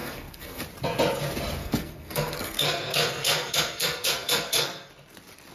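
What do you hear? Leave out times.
Wood-shaving packing, cloth wrapping and a plastic bag being rustled and pulled out of an opened wooden crate.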